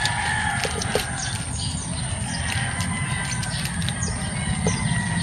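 Six-week-old kittens crunching dry kibble from plastic plates, a scatter of small clicks and crunches, over a low steady background rumble. A long drawn-out call from a distant bird carries in the background.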